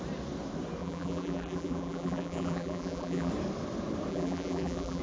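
Metro train running, heard from inside the passenger car: a steady rumble of the moving carriage.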